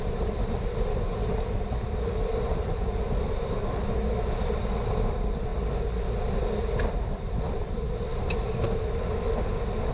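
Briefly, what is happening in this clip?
Steady, loud wind rushing over a GoPro's microphone on a bicycle ridden at race speed, with a few faint clicks.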